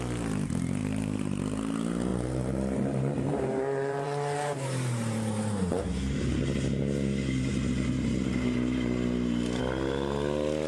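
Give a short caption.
Nembo 32 motorcycle's inverted three-cylinder 2-litre engine revving hard under way, its pitch climbing and dropping back again and again.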